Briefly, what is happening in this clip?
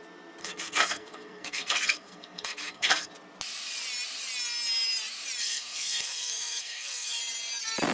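Angle grinder with a thin cut-off disc cutting into stainless steel sheet to open a rectangular window hole. There are a few short bursts.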